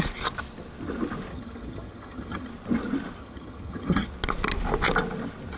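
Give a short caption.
A few sharp knocks and slaps from a freshly caught dorado (mahi-mahi) being handled on a boat's deck.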